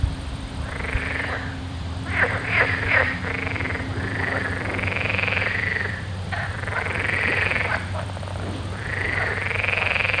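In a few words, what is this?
frog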